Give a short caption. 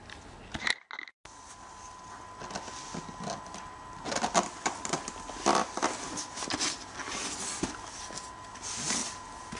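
Hands handling a cardboard box.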